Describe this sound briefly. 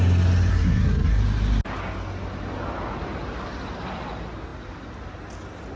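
A car on the road.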